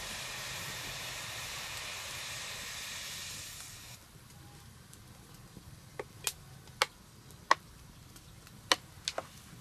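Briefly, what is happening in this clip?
Food sizzling in a hot pan.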